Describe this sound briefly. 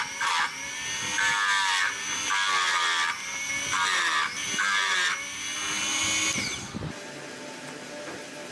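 Small bench drill press running and boring a series of holes in a wooden board.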